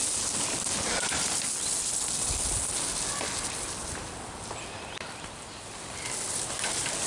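Mountain bikes ridden past on a muddy, leaf-strewn trail: hissing tyres on wet dirt with a few sharp clicks from the bikes, fading as the riders pull away and growing again as the next rider comes close near the end.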